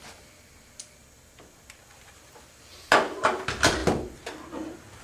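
Hard plastic housing of a portable jump-starter power pack knocking and clattering on a wooden tabletop as it is handled and set down: a quick run of sharp knocks and a dull thud past the middle, after a few faint handling clicks.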